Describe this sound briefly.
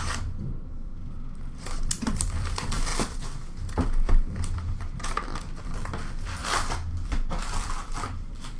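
An Upper Deck Series Two hockey card box being opened and handled.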